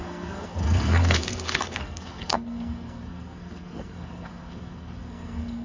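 A car's engine running as its tyre rolls onto plastic-wrapped snack packets, with a loud low surge and crackling of the packets about half a second in. From about two seconds in, only a quieter, steady engine hum.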